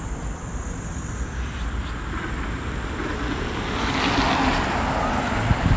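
A car passing close by, its tyre and engine noise swelling about two-thirds of the way in, over a steady low rumble.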